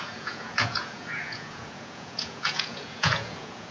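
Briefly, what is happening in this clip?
Typing on a computer keyboard.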